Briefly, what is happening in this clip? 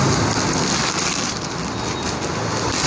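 Clear plastic wrapping bag crinkling and rustling irregularly as an air rifle is lifted out of it and handled.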